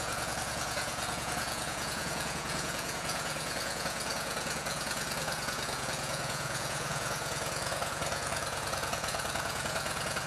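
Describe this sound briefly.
2007 Harley-Davidson Road King Classic's Twin Cam 96 V-twin idling steadily through an aftermarket exhaust.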